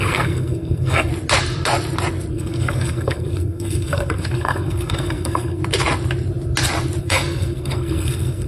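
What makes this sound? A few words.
spoon and strainer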